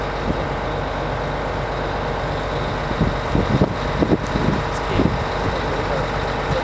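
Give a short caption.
Idling bus engine right behind the microphone: a steady, loud running noise from the bus as it waits to leave, nearly drowning out the interview voices beneath it. A few short knocks and thumps come through it.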